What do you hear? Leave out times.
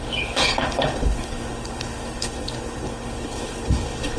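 Buttered sandwich sizzling faintly on the hot grill plate of an electric panini press.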